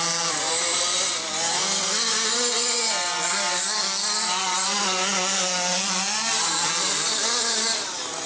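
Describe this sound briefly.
Small two-stroke petrol engines of 1/5-scale gas RC cars revving up and down as they race laps, the pitch rising and falling again and again, at times two engines overlapping.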